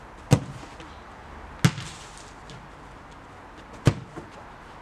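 Three sharp thuds of a football being struck: kicks and ball impacts, the last a full-power kick about four seconds in.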